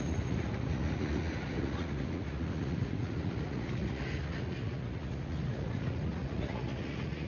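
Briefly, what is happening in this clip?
Freight cars (tank cars and covered hoppers) rolling past close by: a steady rumble of steel wheels on rail with clickety-clack over the rail joints.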